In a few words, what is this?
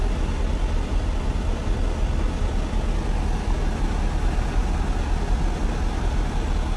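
truck engine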